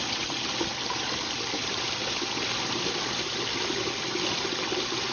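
Water running steadily, an even splashing rush.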